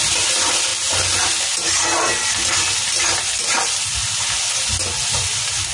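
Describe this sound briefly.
Chopped onions sizzling in hot mustard oil in a metal kadhai, stirred with a metal spatula that scrapes and clinks against the pan at irregular moments over a steady frying hiss.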